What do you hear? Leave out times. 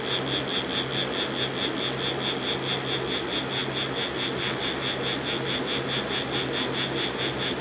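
Two silver bullet vibrators of a 5-speed dual bullet set buzzing in the hand. They are run through their settings on the wired remote: a steady buzz.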